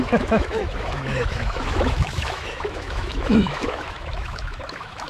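Sea water sloshing and splashing around legs wading waist-deep through shallow, choppy water.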